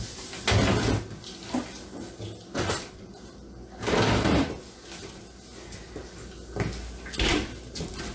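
Refrigerator door opened and food handled inside the fridge: a few separate knocks and handling noises, with a sharp knock near the end.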